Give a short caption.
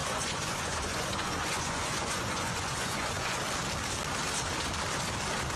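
Heavy hailstorm: a dense, steady din of hailstones and rain pelting the ground, countless small impacts blurring together over a deep rumble.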